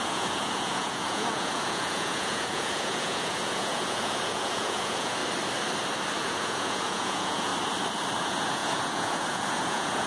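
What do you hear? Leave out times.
Tirathgarh Falls, a wide tiered waterfall, rushing steadily as a continuous even wash of falling water.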